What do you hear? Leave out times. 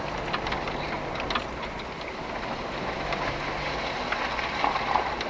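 SUV driving slowly over a rough dirt track, heard from inside: a steady engine hum that changes pitch a couple of times, with a few sharp knocks and clicks from the car going over bumps.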